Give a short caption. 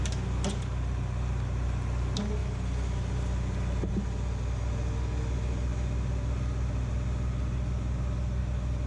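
Diesel engine of a skid steer running steadily.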